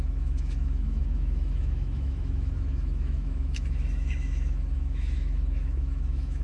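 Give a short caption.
Steady low rumble of a car's engine and running gear, heard from inside the cabin.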